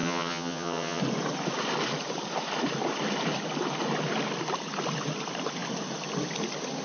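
Shallow river water running over a riffle below rapids, a steady rushing sound.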